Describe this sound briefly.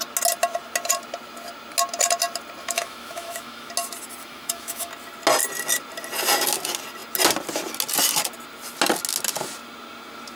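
Metal camp dishes and utensils clinking and knocking as they are handled and set down.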